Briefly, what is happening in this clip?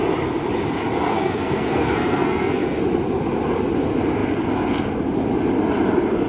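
A formation of Aermacchi MB-339 jet trainers, each with a single Rolls-Royce Viper turbojet, passing overhead with loud, steady jet engine noise.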